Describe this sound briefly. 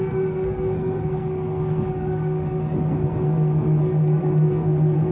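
Airbus A320 cabin noise during the landing rollout. The jet engines run down with several steady whining tones, falling slightly in pitch, over a dense rumble.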